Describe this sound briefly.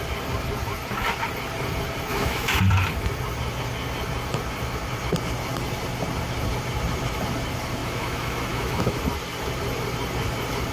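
Vertical milling machine running steadily, its boring head cutting out the galled pin bore of a Mopar 440 connecting rod, with a shop fan blowing.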